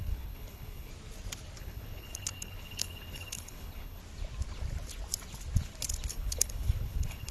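Live fish flicking in shallow water in a metal pan, giving scattered light pattering clicks and splashes over a low rumble. Twice a thin steady whistle, each about a second and a half long.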